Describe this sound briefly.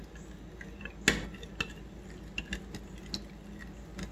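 Metal spoon stirring aloe vera gel and alcohol in a bowl: faint, irregular clicks and scrapes of the spoon against the bowl.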